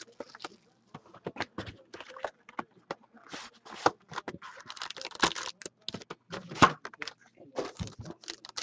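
A sealed trading-card box and pack being opened by hand: plastic wrapping crinkling and tearing and cardboard scraping, in an uneven run of clicks with several short rustling spells.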